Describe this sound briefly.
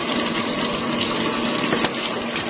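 Sweet and sour sauce bubbling and sizzling steadily in a frying pan as raw shrimp go into it, with a faint steady hum underneath.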